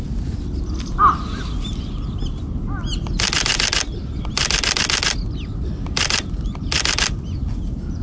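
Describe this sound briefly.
Sony A7III camera shutter firing in bursts.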